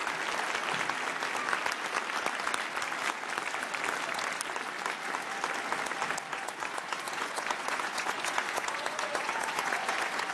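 Large crowd applauding, a dense, steady clapping that holds at an even level, with a couple of faint short cheers near the end.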